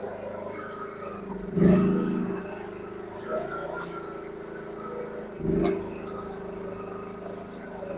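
Mini excavator engine running steadily while the hydraulic arm is worked, with two louder thumps, one about two seconds in and another near six seconds.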